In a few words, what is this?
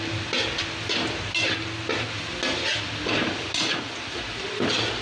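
wok stirring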